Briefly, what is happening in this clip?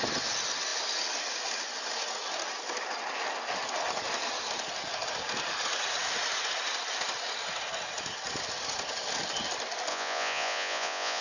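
Bachmann Big Hauler G-scale 4-6-0 model locomotive running on garden-railway track, its wheels and running gear clattering steadily over the rails, heard from a car riding in the train just behind the tender.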